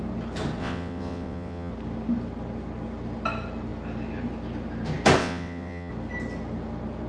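Household kitchen clatter: a few light clicks and knocks, the loudest a sharp knock about four and a half seconds in, like a cupboard door shutting, followed by two short high beeps.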